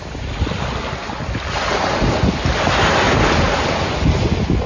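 Small sea waves breaking on a pebble beach and washing back over the stones, with wind noise on the microphone. The hiss of the wash swells about a third of the way in, after a quieter lull.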